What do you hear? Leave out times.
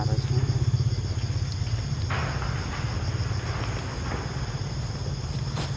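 Steady, high-pitched chorus of insects shrilling without a break.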